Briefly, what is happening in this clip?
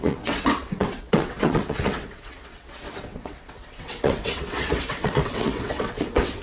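Small cardboard boxes being handled and knocked together, making a run of irregular taps, knocks and rustles.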